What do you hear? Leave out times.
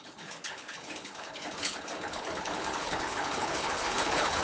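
Lister JP3 three-cylinder marine diesel being started by hand.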